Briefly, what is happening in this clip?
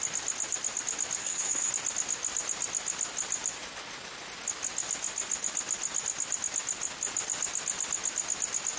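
Crickets chirping steadily in a fast, continuous trill at two high pitches.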